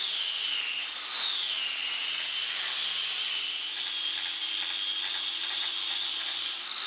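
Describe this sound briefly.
An angle grinder with a sanding disc runs against a block of wood, its whine dipping and recovering as it bites.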